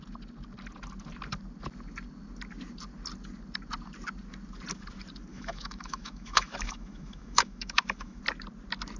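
Light clicks, ticks and scrapes of a small screwdriver and fingers on the plastic case and parts inside an opened RC transmitter while a replacement toggle switch is fitted. The clicks are scattered and irregular, with a few sharper ones in the second half.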